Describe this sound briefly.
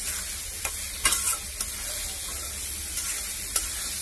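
Sliced onions and green chillies frying in oil in a metal karai, sizzling steadily, with a metal spatula scraping and knocking against the pan as they are stirred.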